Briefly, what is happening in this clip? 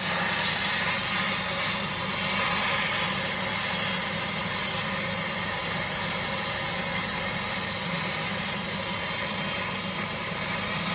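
Oxy-acetylene torch flame hissing steadily while a coarse Drill Tec traction rod is melted onto a steel horseshoe.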